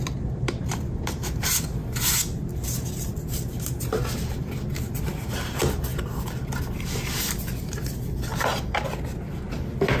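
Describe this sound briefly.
Hands handling stiff paper cards and a cardboard box at close range: scattered soft rustles and slides broken by short, sharp clicks and taps.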